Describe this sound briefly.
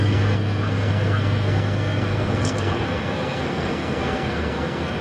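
Asphalt paver's diesel engine running steadily while laying asphalt, a continuous low drone.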